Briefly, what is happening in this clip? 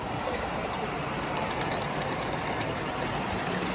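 An S gauge model freight train rolling past on the layout's track, a steady rumble of wheels on rail.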